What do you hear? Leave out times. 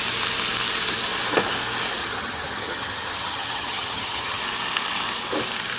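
A fork clinking and scraping against the grill plate and a plastic container as grilled ground-turkey patties are lifted off a George Foreman electric contact grill.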